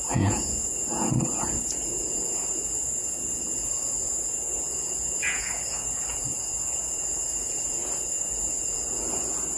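Steady high-pitched chorus of night insects, crickets, trilling without a break, with a brief louder sound about one and a half seconds in.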